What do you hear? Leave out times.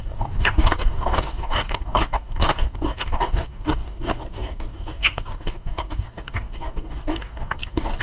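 Close-miked chewing and crunching of raw vegetables and rice.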